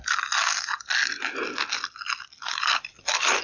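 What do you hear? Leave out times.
Close-miked crunching and chewing of a crisp deep-fried perilla seed-stalk fritter, bite after bite, with several louder spells of crunching between quieter chewing.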